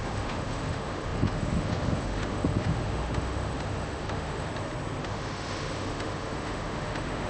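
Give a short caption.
Weight-driven Dutch Zaandam wall clock with two brass weights, its movement ticking steadily over a low rumble.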